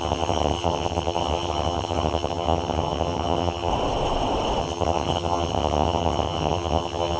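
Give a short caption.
Fast-flowing river swollen with spring thaw, its water rushing with a steady, even noise.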